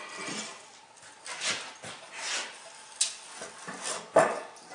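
Metal tools and fittings clinking and knocking on a steel workbench as they are handled around an air compressor tank: a few scattered knocks, the sharpest about four seconds in.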